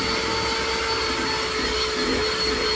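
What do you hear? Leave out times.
Handheld electric mixer running steadily, its beaters whipping a thick seafoam candy (divinity) mixture in a glass bowl, with a steady motor whine.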